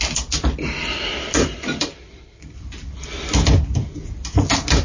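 Pliers wrenching at an Otto Lock's orange sheathed band held in a bench vice: a series of irregular sharp clicks and snaps as the band is gripped, twisted and torn, the loudest about one and a half seconds in and near the end.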